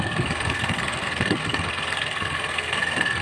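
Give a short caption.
Small boat engine idling steadily, with a steady high tone over a busy, fluttering low rumble.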